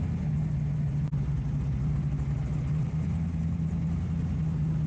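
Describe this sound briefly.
Supercharged hot-rod V8 running at low speed and idling, heard from inside the car: a steady, loud low drone.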